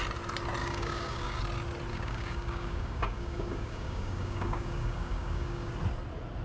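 Handheld rotary polishing machine running with a high whine, switched off about half a second in. A steady hum and low rumble carry on after it, with a few faint knocks.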